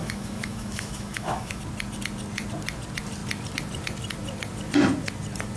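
Steel grooming scissors snipping in a steady rhythm, about three sharp clicks a second, opened and closed near a puppy's legs without cutting so he gets used to the noise. One brief louder sound comes about five seconds in.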